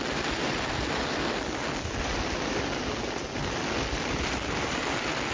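Heavy monsoon rain falling steadily, an even hiss.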